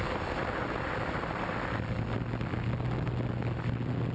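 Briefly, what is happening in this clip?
Octocopter's electric motors and propellers running steadily, recorded on the craft itself, with a faint high whine and wind rushing over the microphone.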